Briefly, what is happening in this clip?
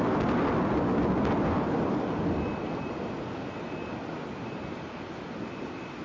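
Thunderstorm: steady heavy rain hiss.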